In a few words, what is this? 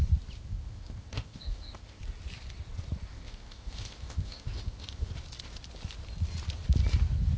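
footsteps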